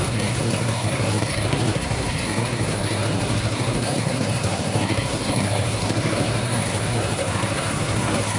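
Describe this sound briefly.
Ice-crushing machine at a fishing harbour running steadily: a constant low mechanical drone, with no separate knocks or crunches standing out.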